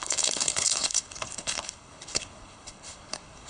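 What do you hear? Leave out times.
Packaging on a pack of Pokémon trading cards being torn open by hand.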